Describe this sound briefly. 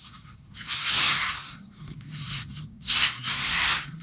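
Raw ground beef and breadcrumbs being squeezed and kneaded by hand in a foam meat tray.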